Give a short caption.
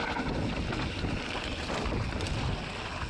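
Transition Sentinel full-suspension mountain bike riding down a dirt and root singletrack: tyres rolling and scrabbling over the ground, with steady rattles and knocks from the bike and wind buffeting the microphone.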